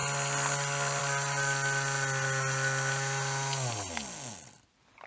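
The small brushed DC motor of a vintage Hasbro GI Joe Sea Sled runs on a quick hot test with a steady whine, then is cut off about three and a half seconds in and winds down, falling in pitch for about a second. The rebuilt brushes, held on straight pins in a new insulator strip, are working: the 50-year-old motor runs.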